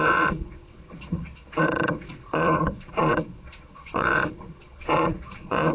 Lithuania, Paluse, pontoon
contact microphone between the planks of a pontoon...strangely, it also has captured a voice of my 7 months old son:)